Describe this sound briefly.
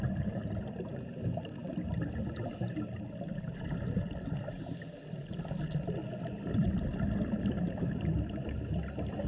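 Underwater sound recorded through a diving camera's housing: a steady, muffled water rumble with several short hissing bursts, typical of a scuba diver's regulator breathing and exhaled bubbles.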